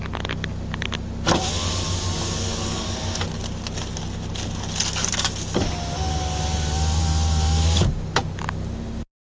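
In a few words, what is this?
power window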